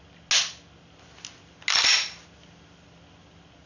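Glock 43 striker-fired 9mm pistol being dry-fired: a sharp metallic click of the trigger breaking about three-quarters of half a second in, a faint click, then a quick double click of the action about one and a half seconds in.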